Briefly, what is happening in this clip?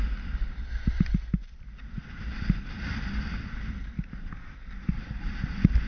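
Atomic Crimson skis running fast on packed, groomed snow: a steady scraping hiss from the edges under heavy wind rumble on the microphone.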